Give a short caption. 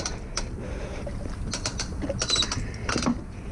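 Hand-crank boat trailer winch being cranked, its ratchet pawl clicking rapidly in three runs as the strap draws the jet ski up onto the trailer.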